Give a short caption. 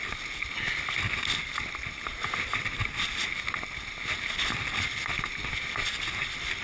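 Full-suspension mountain bike (Giant Trance 1) riding fast over a bumpy leaf-covered dirt and gravel trail.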